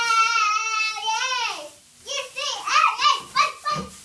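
A young girl chanting a cheer: one long held note for about two seconds, ending with a rise and fall in pitch, then a quick run of chanted syllables.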